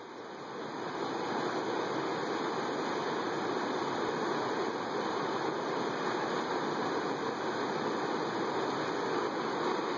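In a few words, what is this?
river rapid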